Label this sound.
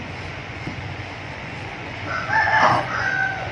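animal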